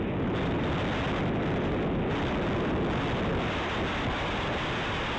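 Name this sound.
wind noise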